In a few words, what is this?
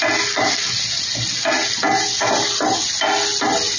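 frying pan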